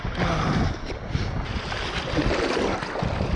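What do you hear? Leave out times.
Wind buffeting the camera microphone in a heavy rumble, with sea water splashing and sloshing around the kiteboard in choppy water.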